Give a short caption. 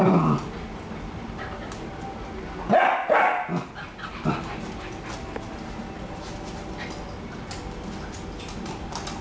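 Small dogs barking and yipping while they play-fight. A few short barks stand out.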